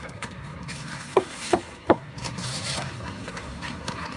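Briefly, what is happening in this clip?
A knife cutting and trimming fresh banana leaves on a wooden tabletop.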